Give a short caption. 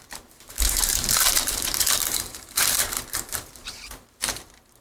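Plastic shrink-wrap and foil wrappers of Bowman University Chrome basketball card packs being torn open and crinkled by hand, in irregular bursts with short pauses between.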